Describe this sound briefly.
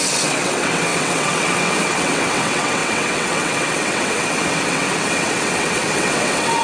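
Hwacheon C1 CNC turning center cutting an aluminium (AL 6061) workpiece.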